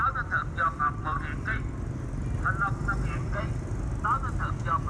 Speech > Solo speech
Thành Long 5000 Một Ký, Táo Thanh Đậm Bao Ngọt 10 Ngàn Một Ký
Man sell dragon fruit and apple. Record use iPhone 7 Plus smart phone. 2024.11.11 16:43